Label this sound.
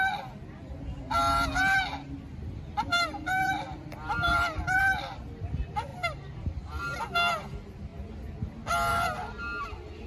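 goose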